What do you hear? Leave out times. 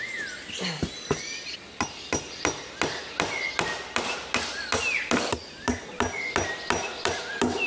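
Hammer striking wooden boards, likely driving nails into a raised-bed wall: scattered single knocks.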